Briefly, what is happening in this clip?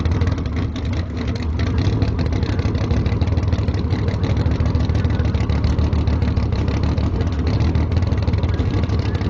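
Race-prepped drag car engine idling in the staging lanes, with a couple of short revs.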